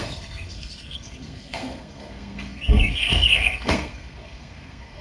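Birds chirping outdoors, with a burst of quick, high chirps about three seconds in. Several low thumps on the microphone, the loudest at the start of that burst.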